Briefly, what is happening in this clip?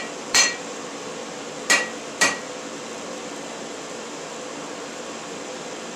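Hand hammer striking a red-hot steel bar on an anvil, each blow ringing briefly.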